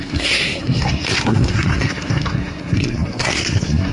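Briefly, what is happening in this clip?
Water sloshing and slapping against the hull of a small outrigger fishing boat, with wind on the microphone and a steady low hum throughout. Scattered sharp knocks and clicks come from work on board.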